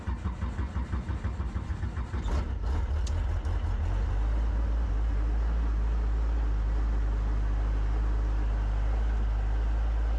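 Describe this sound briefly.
Small helicopter's engine being started: clicks.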